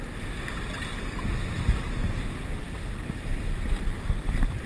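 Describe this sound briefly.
Wind buffeting the microphone over splashing water, with a few sharp clicks.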